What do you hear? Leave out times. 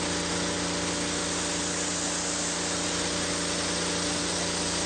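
Pressure washer running with a four-tip water broom spraying across concrete: a steady hiss of spray over the machine's even hum.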